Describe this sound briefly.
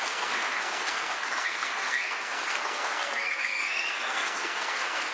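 Large audience applauding steadily, a dense even clapping.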